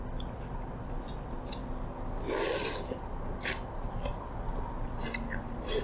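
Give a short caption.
A person chewing a mouthful of Hokkien prawn noodles: soft scattered mouth clicks.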